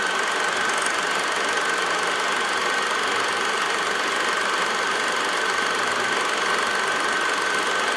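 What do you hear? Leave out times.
Film projector running steadily: an even mechanical whir with a constant high whine, without break or change.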